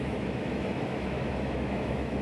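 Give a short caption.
Steady running noise of a passenger train heard from inside the car: an even rumble of wheels on rail and the car body, with no separate knocks or squeals, likely inside a tunnel.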